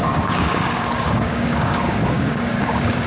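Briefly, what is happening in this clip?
Wind rumbling on the microphone, with a faint steady hum underneath.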